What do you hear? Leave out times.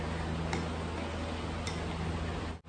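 Spoon stirring a thick yogurt sauce in a ceramic bowl, with a few light irregular clicks as it taps the side, over a steady low hum.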